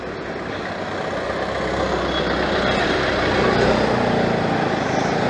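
Motorcycle riding along a road: engine running with rushing air and road noise, growing steadily louder.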